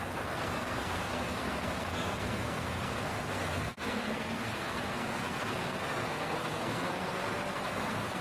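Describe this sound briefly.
Truck diesel engines idling steadily.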